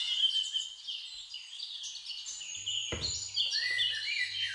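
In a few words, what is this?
hand mixer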